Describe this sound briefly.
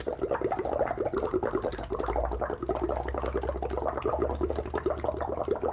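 Breath blown through a drinking straw into a plastic cup of water, bubbling continuously with a rapid, irregular gurgle.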